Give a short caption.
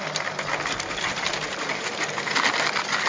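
Electric motors of a Remotec bomb-disposal robot whirring as its manipulator arm moves, with scattered clicks.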